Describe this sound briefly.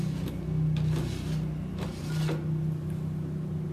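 A steady low hum.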